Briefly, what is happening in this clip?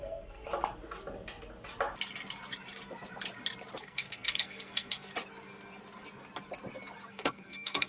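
Scattered clicks and ticks of a screwdriver working the screws of ceiling-fan blade brackets, with small metal screws clinking as they are handled and set down.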